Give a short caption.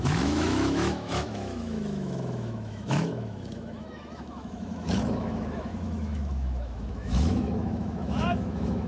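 Caged Jeep Wrangler YJ off-road rig's engine revving hard again and again, pitch rising and falling, as it claws up a steep dirt slope, with sharp knocks throughout. Spectators' voices run under it.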